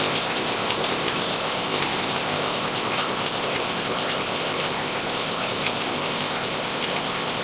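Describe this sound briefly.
Steady rain falling on tree foliage: an even, unbroken hiss of many drops with no single patter standing out.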